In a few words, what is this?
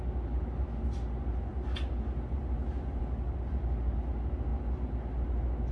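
background rumble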